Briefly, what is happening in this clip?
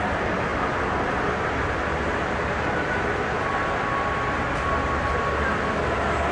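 Steady background noise of a large, busy indoor shopping arcade: a constant din of distant voices and footsteps blending with the hall's hum.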